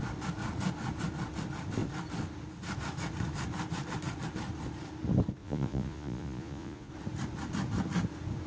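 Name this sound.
hacksaw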